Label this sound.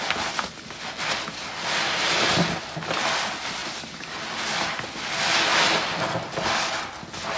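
sponge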